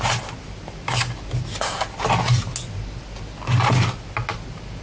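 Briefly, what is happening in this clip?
Glossy photobook pages of a K-pop album being turned one after another: quiet, irregular paper rustles and flicks.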